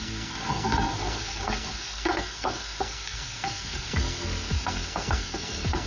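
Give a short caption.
Chopped spring onions and garlic sizzling in hot steak fat in a frying pan, stirred with a wooden spatula that scrapes and taps against the pan in short, irregular knocks over a steady hiss.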